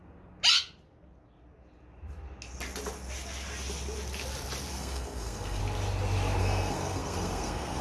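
A garden hose sprays water onto a dog's coat, a steady hiss that starts about two seconds in and swells a little before the end. Earlier there is a single short, sharp, high chirp.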